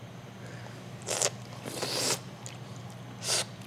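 Olive oil being slurped from small tasting cups, air drawn through it in three short hissing slurps, the middle one longest, over a low steady hum.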